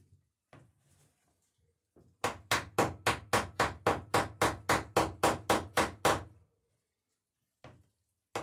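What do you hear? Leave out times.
A hammer peening over the rivets in the lapped planks of a wooden dory hull.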